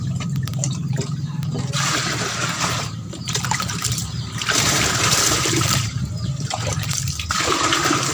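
Water poured from a plastic hand scoop into a large plastic tub, three splashing pours of about a second each, roughly three seconds apart, as the tub is filled scoop by scoop.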